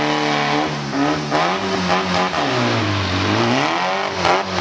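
Off-road trial buggy's engine revving up and down as the buggy crawls and climbs over rock steps, with its pitch falling low about halfway through before rising again.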